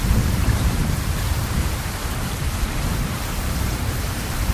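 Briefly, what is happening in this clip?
Steady rain falling, an even hiss of drops.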